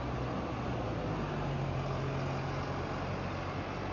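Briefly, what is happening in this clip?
Double-decker bus driving past, its engine running steadily under road noise.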